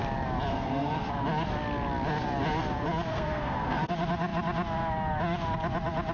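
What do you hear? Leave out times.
Yamaha dirt bike engine running under the rider, its revs rising and falling over and over, with wind rushing over the microphone and other dirt bikes and quads running close by.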